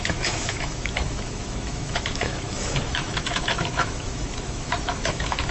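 Typing on a computer keyboard: irregular key clicks at uneven intervals, some in quick runs and some spaced out, over a steady low background hum.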